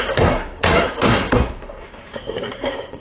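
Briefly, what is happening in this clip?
Hand striking a BMW E92 M3's door trim panel to snap its plastic retaining clips home.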